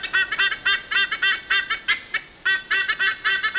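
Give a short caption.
White-bellied sea eagle calling.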